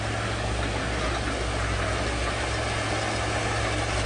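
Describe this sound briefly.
Heavy diesel engine of a Shantui crawler bulldozer running steadily under load.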